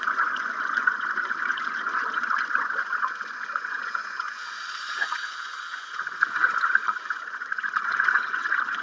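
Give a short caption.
Underwater sound of a scuba night dive heard through a camera housing: a steady crackling hiss.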